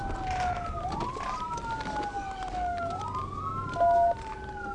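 Police car siren wailing, its pitch rising and falling in repeating cycles of about two seconds. A short, loud beep cuts in about four seconds in.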